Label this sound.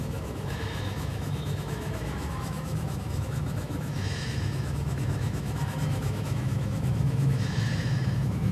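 colored pencil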